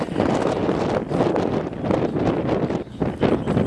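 Gusty wind buffeting the microphone, an uneven rush that drops briefly about three seconds in.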